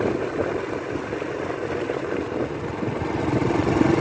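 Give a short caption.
KTM Duke motorcycle being push-started: faint clicks and a rising rolling rumble.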